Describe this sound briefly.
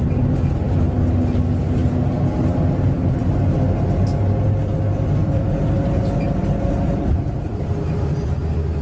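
Intercity bus diesel engine running at cruising speed on the highway, heard from the driver's cab: a steady low drone with a faint whine that drifts slowly in pitch.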